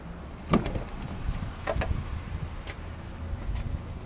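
Handling noises inside a car's cabin: a few scattered knocks and clicks over a low steady rumble. The loudest knock comes about three-quarters of a second in.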